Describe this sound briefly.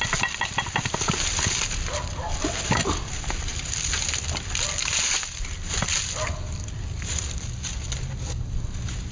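Dry Jerusalem artichoke stems, leaves and roots crackling and rustling, with soil scraping, as the root ball is pulled and broken out of a clay flower pot by hand. It goes in many sharp irregular crackles.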